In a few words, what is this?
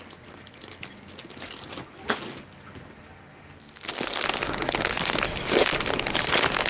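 plastic wrap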